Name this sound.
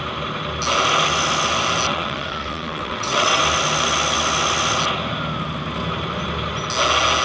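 RC truck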